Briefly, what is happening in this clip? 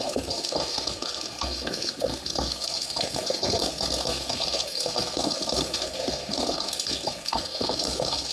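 Rainwater run-off gushing and splashing down a channel into a dam: a steady rushing of water with constant small splashes.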